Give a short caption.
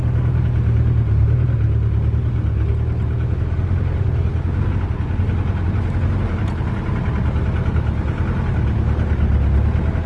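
Off-road 4x4's engine running steadily, a low even drone.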